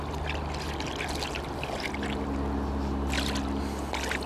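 Small sea bass splashing at the water's surface as it is drawn in to the bank, several short splashes with the loudest about three seconds in, over a steady low hum.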